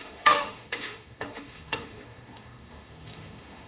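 Wooden spatula stirring pork belly pieces in liquid in a stainless steel pot, knocking and scraping against the pot's side and bottom. The knocks come closely spaced at first, the loudest about half a second in, then thin out after about two seconds.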